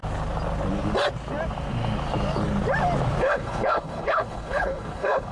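A hooded crow calling in a run of short caws, about two a second, answering calls imitated to it, over the steady low hum of an idling car engine.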